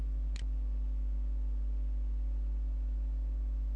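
Steady electrical mains hum with hiss in the recording, typical of a ground loop on a computer's microphone input, broken by a couple of brief clicks near the start and again near the end.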